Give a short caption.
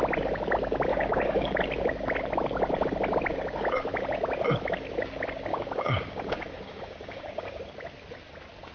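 Water bubbling steadily through a glass oxygen humidifier bottle at a hospital bedside, a dense fine crackle of small bubbles over a low steady hum.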